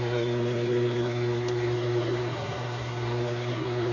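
Metal-cutting band saw running: a steady motor hum with several held tones above it.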